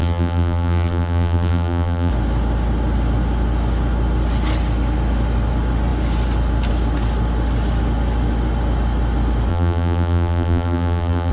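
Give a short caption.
Steady low background hum, unchanging throughout, with a few faint brief noises now and then.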